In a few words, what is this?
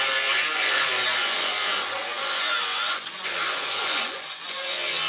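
grinder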